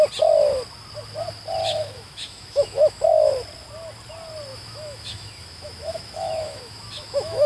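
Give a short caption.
Spotted dove cooing.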